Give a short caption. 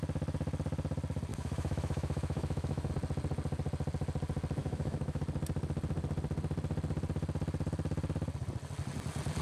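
Royal Enfield 350 single-cylinder motorcycle fitted with a SANS Flat Head Black aftermarket silencer, running under way with a clear mix of bass and thump from the exhaust that is not harsh and has no popping. The engine note breaks briefly a few times as the bike is shifted up through the gears to fourth.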